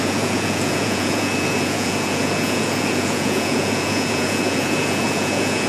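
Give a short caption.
Steady machine noise: an even hiss with a low hum underneath and a constant high whine on top, unchanging throughout, like pumps, filters or fans running.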